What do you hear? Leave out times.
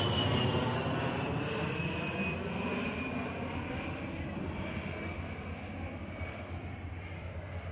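Aircraft engine noise from a plane flying past at an air show, with a high whine that slowly falls in pitch while the roar fades as it moves away.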